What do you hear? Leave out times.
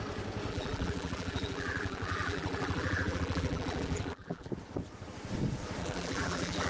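Street noise heard from a moving vehicle: heavy wind buffeting on the microphone over a running engine, with a few short horn toots.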